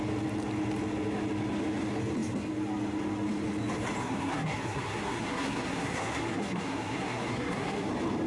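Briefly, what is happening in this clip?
Passenger train running, heard through an open carriage window: a steady low hum over the rush of wheels on rail.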